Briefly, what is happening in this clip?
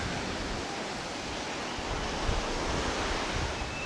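Ocean surf breaking and washing up a sandy beach.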